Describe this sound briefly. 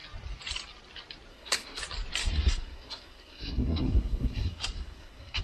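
Tomato plant being pruned: irregular crisp snaps and tearing of stems and leaves.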